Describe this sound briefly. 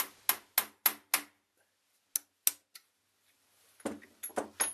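A sharpened screwdriver used as a small chisel, clicking and tapping against a car door check held in a steel bench vise as the check is pried apart.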